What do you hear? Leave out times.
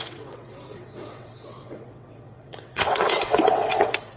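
Glass kitchenware clinking.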